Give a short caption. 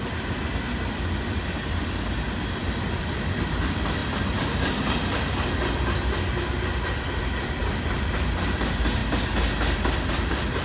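Open-top hopper cars of a freight rock train rolling past: a steady low rumble of steel wheels on rail with a continuous clickety-clack.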